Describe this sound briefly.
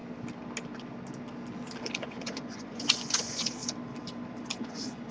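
Clear plastic sleeve crinkling and a cardboard LaserDisc jacket being handled.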